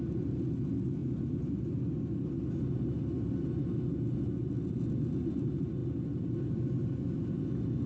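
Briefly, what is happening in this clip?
Jet airliner cabin noise from a window seat during the climb: the engines and rushing air make a loud, even low rumble, with a faint steady hum above it.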